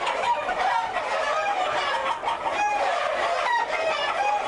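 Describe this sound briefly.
A flock of Brown Leghorn hens and roosters clucking and calling over one another without a break, with roosters crowing among them.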